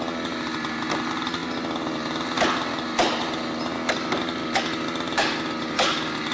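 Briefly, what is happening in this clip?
Two-stroke chainsaw felling a large tree.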